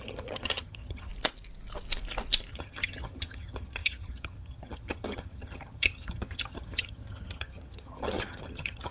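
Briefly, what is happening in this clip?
Close-miked chewing and crunching of spicy boiled crayfish, with many short, sharp crackles of shell being bitten and pulled apart by hand.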